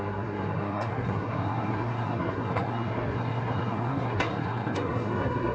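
Boat engine running with a steady, even drone, broken by a few short light clicks.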